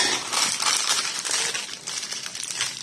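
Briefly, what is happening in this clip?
Thin plastic packaging crinkling and rustling as it is handled and unwrapped from a stack of burger patties.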